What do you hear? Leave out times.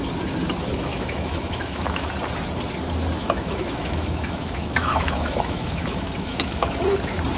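A large metal pot of broth boiling hard, a steady bubbling rush, with a metal ladle knocking and scraping against the pot now and then as it is stirred.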